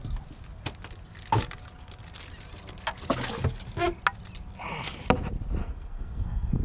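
Wind buffeting the microphone, with a handful of scattered knocks, clicks and rattles from gear and a fish being handled on a fibreglass boat deck. The loudest is a sharp knock about five seconds in.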